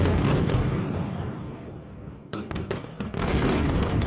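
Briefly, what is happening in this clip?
Explosive demolition of high-rise apartment towers.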